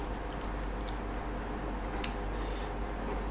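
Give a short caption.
A man chewing a spoonful of ketupat rice cake and tender blengong meat in coconut broth, eating from a bowl with a spoon. There are a few light clicks of the spoon, over a steady low hum.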